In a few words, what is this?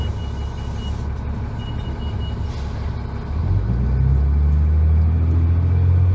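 bus engine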